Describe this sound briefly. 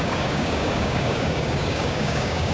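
Freight train of autorack cars rolling past: steady noise of steel wheels on rail, with faint high-pitched wheel squeal.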